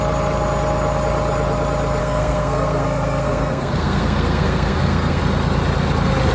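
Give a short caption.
Ford 4610 tractor's three-cylinder diesel engine running steadily while driving a hay tedder.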